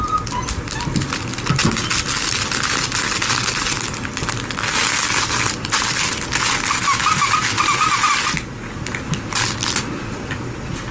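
Beagle puppy chewing and pawing at its toys: crinkly rustling and fast clicking, with a quick run of short squeaky notes, cutting off about two-thirds of the way through.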